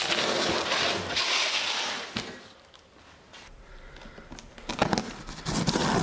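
Large cardboard shipping box being handled on a concrete floor: a loud stretch of scraping and rustling cardboard, then a quieter moment, then knocks and rubbing as hands work over its packing tape.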